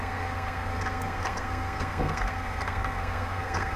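A few faint, irregular clicks of a computer mouse and keyboard over a steady electrical hum.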